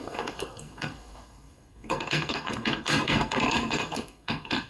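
Quick, irregular metal clicks and taps of tools and parts at the piston of a Kohler Magnum M18 engine as its C-clips and wrist pin are removed. The clicks come thickest in the second half.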